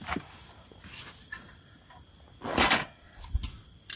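Packets and bottles of cooking supplies being handled and pulled out of a bag: two brief, sharp rustles, the louder one about three seconds in, among small knocks. Insects trill faintly and steadily in the background.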